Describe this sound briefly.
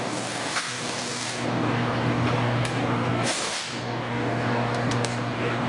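Steady hiss, like a spray or air jet, over a low mechanical hum, with a few sharp clicks.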